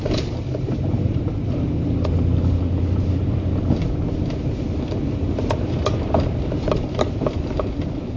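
Vehicle engine running steadily at low speed on a rough, washed-out trail, with scattered knocks and rattles from bumps.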